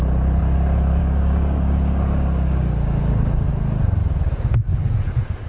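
Scooter engine running steadily as it rides up a gravel track, then easing off about two and a half seconds in and dropping to a rough, uneven idle near the end as the scooter comes to a stop.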